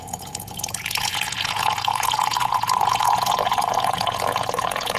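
Coffee pouring in a thin stream into a ceramic mug, a splashing fill that grows louder about half a second in and then runs on steadily. A faint low hum lies underneath.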